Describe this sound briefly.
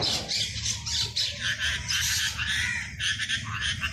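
A rose-ringed parakeet and a dove squabbling, with many short squawks and chirps in quick succession.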